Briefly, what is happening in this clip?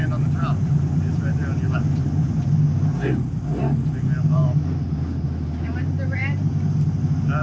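Extra 330LX's six-cylinder Lycoming engine and propeller running at low taxi power, a steady low drone heard from inside the closed cockpit.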